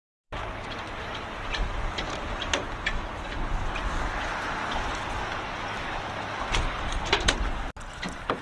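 Steady low outdoor rumble and hiss with scattered small clicks and wet sounds as two Belgian Malinois are given water and drink from a bowl.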